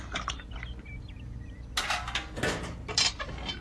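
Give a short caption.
Wet concrete mix being poured from a small tin bucket and scraped and patted out by hand, with frequent small clicks and taps of the bucket over a steady low hum.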